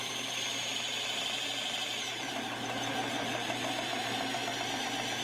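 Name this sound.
electric drill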